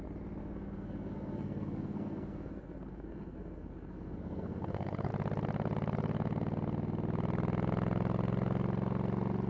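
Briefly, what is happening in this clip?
Stock-exhaust Honda Africa Twin 1100 DCT parallel-twin engine under way, its pitch climbing and falling with the throttle and the shifts of the dual-clutch gearbox.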